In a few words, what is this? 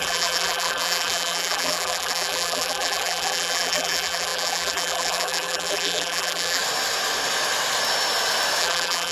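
vacuum cleaner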